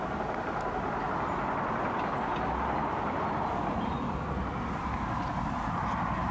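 Steady, distant road-traffic noise from the nearby road bridge, an even hum of tyres with low rumble beneath.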